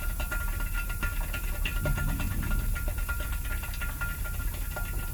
Geary St, RM, San Francisco, CA, USA - Room heater
Small dorm room with a heat radiator by the window, it also has a steam valve to release steam. Does this 3 times a day.
27 September